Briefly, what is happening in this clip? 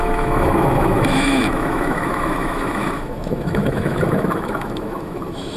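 Underwater sound picked up by a diver's camera: muffled water noise and bubbling.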